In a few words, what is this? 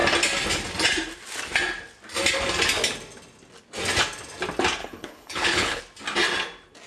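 metal parts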